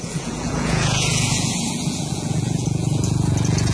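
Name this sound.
vehicle engine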